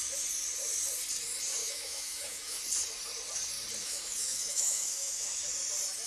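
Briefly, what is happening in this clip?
Gas welding torch flame hissing steadily as it heats a steel rose to red heat.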